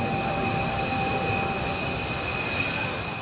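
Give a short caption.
A Mitsubishi F-15DJ fighter's twin Pratt & Whitney F100 turbofans running as the jet rolls along the runway: a steady high turbine whine over a broad rumble, slowly fading.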